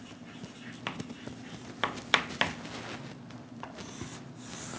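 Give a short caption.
Chalk on a chalkboard. First come sharp taps and clicks as letters are written.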